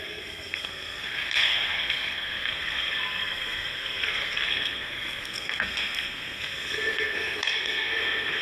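Ice hockey practice sounds: skate blades scraping on the ice, with sharp cracks of a stick or puck, the loudest about five and a half seconds in and another about two seconds later.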